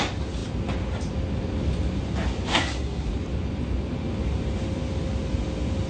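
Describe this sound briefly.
Steady airflow noise of a running Daikin FTKD50DVM wall-mounted split air-conditioner indoor unit, with a few sharp clicks and knocks.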